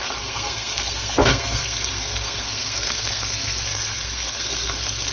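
Teler pitha batter deep-frying in hot oil in a wok: a steady sizzling hiss of bubbling oil around freshly ladled batter. One short knock about one and a half seconds in.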